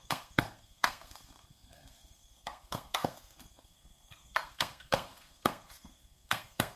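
Irregular sharp knocks and taps, about a dozen, from hands working on large styrofoam discs being made into a prop barbell.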